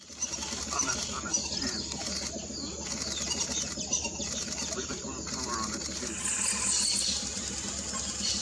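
A boat motor idling with a steady low hum while birds call over it.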